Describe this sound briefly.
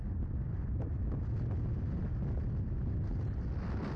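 Strong wind hitting the microphone: a loud, steady low rumble that completely drowns out everything else.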